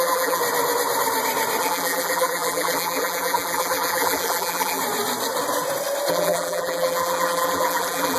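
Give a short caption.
Razor Pocket Rocket electric mini bike's motor and chain drive running flat out while its tyre spins and scrubs against a concrete floor in a burnout: a continuous whine whose pitch wavers up and down.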